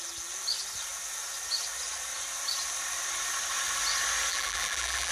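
Juma 800 W sewing-machine servo motor driving a belt-and-pulley speed-reducer jackshaft, being run up in speed toward its 6000 rpm limit: a whine that rises in pitch and grows steadily louder, with a light tick about once a second and a low hum building near the end.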